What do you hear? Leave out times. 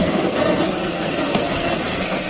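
Element RC Enduro Trailwalker scale crawler driving over loose gravel, with a faint steady whine from its motor and gears and many small ticks of tyres crunching on stones.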